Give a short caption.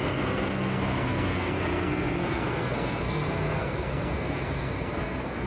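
Intercity bus's diesel engine running as the coach pulls away across wet paving, a steady hum that slowly fades as it moves off, with tyre noise from the wet surface.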